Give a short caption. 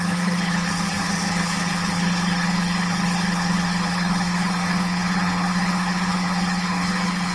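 Multirotor drone's electric motors and propellers, heard from the drone's own camera, giving a steady whine made of several tones.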